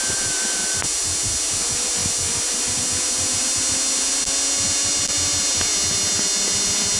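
Steady electrical hum and hiss with a few sharp clicks, and no distinct sound event.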